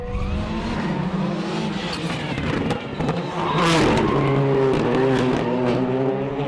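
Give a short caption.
Rally cars, Subaru Imprezas among them, driven flat out on a stage: engines revving hard and dropping back through gear changes.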